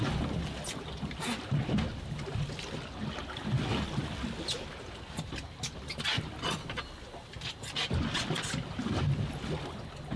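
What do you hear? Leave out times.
Wind buffeting the microphone and choppy water slapping around a small fishing boat, in uneven gusts.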